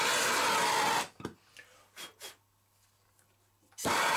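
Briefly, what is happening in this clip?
Handheld gas blowtorch flame roaring steadily as it scorches pine in the shou sugi ban charring technique.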